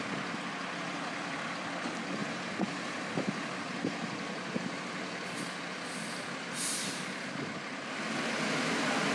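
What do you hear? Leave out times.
Fire engine leaving the station.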